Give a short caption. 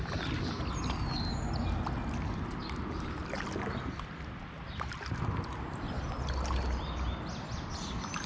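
Kayak paddling on a slow river: paddle strokes and water drips, heard as scattered short ticks and splashes. Under them runs a steady low rumble.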